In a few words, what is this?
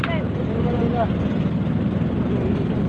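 engine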